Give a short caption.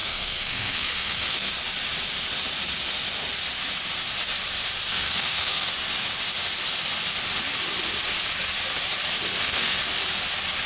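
A steady, loud hiss that starts abruptly and holds level throughout, with no clear source.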